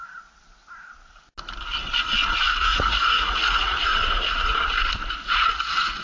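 Hand ice auger drilling into ice, its blades grinding and scraping through it from about one and a half seconds in. There is a sharp knock about five and a half seconds in.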